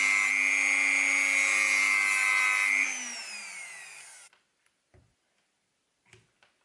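Handheld rotary tool with a small cut-off wheel running at a steady high whine as it cuts into the thin wood of a miniature cabinet. About three seconds in it is switched off and the whine falls in pitch as the wheel spins down, followed by a few light clicks of the tool being handled.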